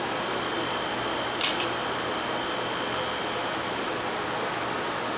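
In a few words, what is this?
metal dishes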